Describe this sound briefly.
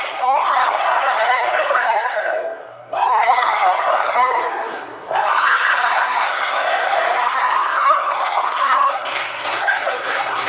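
A large group of young people shouting and cheering together on a count of three.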